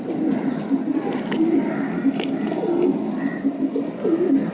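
Domestic pigeons cooing, a run of low, wavering coos that overlap and repeat.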